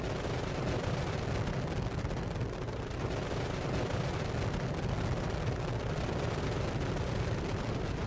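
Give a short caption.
Continuous crackling, rumbling roar that keeps up without pause.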